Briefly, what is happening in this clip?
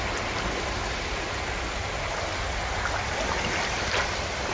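Small, soft Black Sea waves lapping and breaking at the water's edge.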